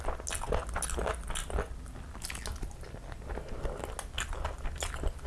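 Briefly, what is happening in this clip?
Close-miked chewing and biting of chicken and biryani rice: a dense, irregular run of small mouth clicks and bites throughout.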